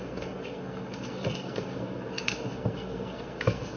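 Wooden pestle knocking and clicking in a mortar as a cucumber som tam is mixed. The light, irregular taps come a second or so apart, over a steady low hum.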